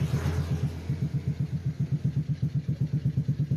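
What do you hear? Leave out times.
Small offroad go-kart engine idling steadily with a fast, even pulse.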